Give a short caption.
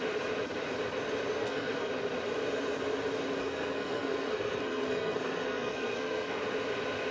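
Caterpillar 330 tracked excavator's diesel engine running loud and steady under load, with the drone of its hydraulics, as the bucket works at a heavy concrete block.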